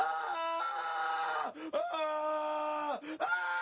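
A person screaming three long, drawn-out cries, each held and then sliding down in pitch, in imitation of the screaming shoppers in a TV commercial.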